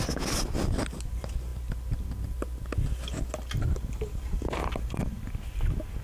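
Scattered sharp clicks and light rustling close to the microphone, bunched in the first second and again about five seconds in, over a faint steady low hum.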